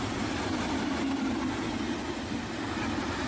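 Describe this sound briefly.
Freight train's container flat wagons rolling past close by, a continuous rumble and rattle of wheels on rail.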